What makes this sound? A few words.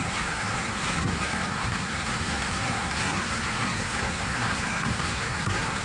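deep frying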